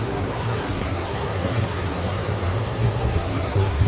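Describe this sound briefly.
Room tone of a lecture hall: a steady low hum with an even faint hiss, no distinct events.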